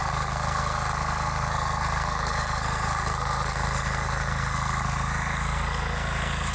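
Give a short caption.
Small walk-behind power tiller (mini rotary cultivator) engine running steadily under load while its tines churn the soil, getting gradually fainter as it moves away.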